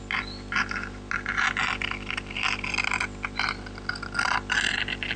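Irregular, quick scratches and taps on a small cardboard box held right up to a clip-on lavalier microphone.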